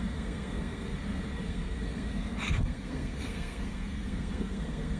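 A steady low outdoor rumble, broken about halfway by one short, loud blast of breath from a woman blowing a mosquito out of her nose.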